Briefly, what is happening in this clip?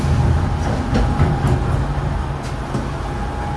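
A TK Elevator META-R passenger elevator car travelling down.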